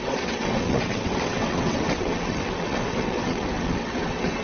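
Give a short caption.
Two passenger trains running side by side at speed, an EMU local and the Ajmer–Sealdah Superfast Express's coaches: a loud, steady rumble of wheels on rail, with scattered clicks of wheels passing over rail joints.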